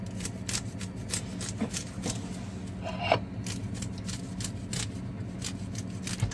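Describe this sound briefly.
Scales being scraped off a milkfish (bangus) with a blade in a metal sink: quick irregular scraping clicks.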